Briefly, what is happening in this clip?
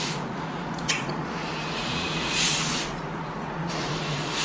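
Instant ramen noodles being slurped, with longer hissy sucking stretches several times, between wet mouth sounds and sharp clicks of a metal fork against a plastic container. A steady low hum sits underneath.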